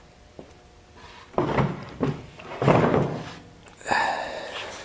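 Wooden slatted futon frame being folded down flat: a few knocks and scrapes of wood on wood, the loudest about three seconds in.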